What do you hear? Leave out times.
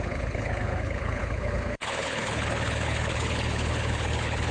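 Mahindra 265 DI tractor's diesel engine running steadily while driving a PTO-mounted water pump.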